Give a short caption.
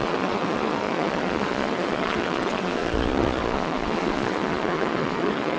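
Steady rushing of a shallow creek flowing over cobbles.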